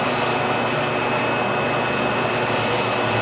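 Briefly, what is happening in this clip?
Flexible-shaft rotary tool running an 80-grit flap wheel, sanding carved Monterey cypress to smooth out tool marks.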